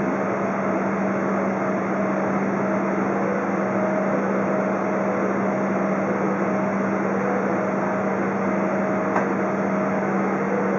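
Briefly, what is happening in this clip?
Steady cabin noise inside a Boeing 777-200 taxiing after landing: the jet engines at idle and the cabin air system, with a constant low hum.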